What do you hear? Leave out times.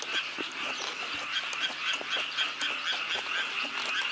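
Frogs croaking in a chorus.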